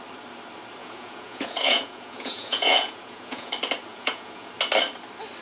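Hard objects clattering and clinking in a run of short, loud bursts, starting about one and a half seconds in and stopping about a second before the end.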